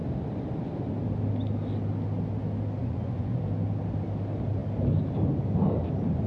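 Steady low drone of a distant motor, clearest through the middle, over a low rumble of wind on the microphone.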